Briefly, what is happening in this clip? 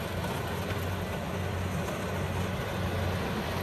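Kubota combine harvester running as it cuts and threshes rice.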